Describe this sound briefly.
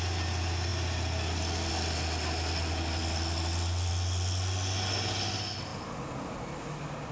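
Hino 500 trucks' diesel engines labouring uphill. First one truck's engine runs hard close by with a deep steady tone.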